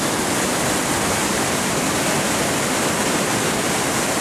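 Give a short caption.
The Rhine Falls, a large waterfall, rushing and pouring over rocks close below, a loud steady roar of water that starts abruptly.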